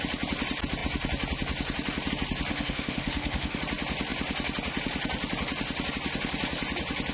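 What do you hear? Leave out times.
Engine-driven homemade circular table saw running steadily while its blade rips coconut-wood planks. The engine's fast even pulse runs throughout.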